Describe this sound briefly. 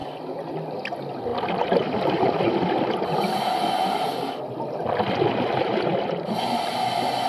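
Scuba diver breathing through a regulator underwater: a hiss with each inhale.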